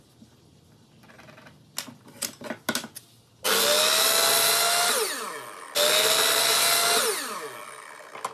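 Miter saw cutting twice through a laminated block of white maple and rosewood strips. Each cut starts suddenly and loud, and after each one the blade's whine winds down as it coasts to a stop. A few light clicks and knocks come before the first cut.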